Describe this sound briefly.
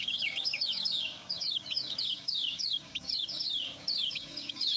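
Caged kecial kuning (Lombok white-eyes) chirping together: a fast, continuous high chatter of many short calls overlapping without a break.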